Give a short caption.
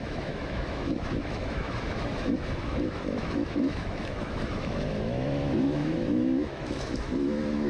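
Enduro motorcycle engine revving under throttle.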